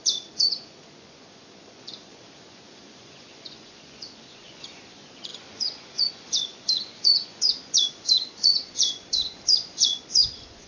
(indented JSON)
{
  "title": "Horní Orlice, Červená Voda, Česká republika - ptáčkové v lese",
  "date": "2013-07-01 15:30:00",
  "latitude": "50.06",
  "longitude": "16.80",
  "altitude": "786",
  "timezone": "Europe/Prague"
}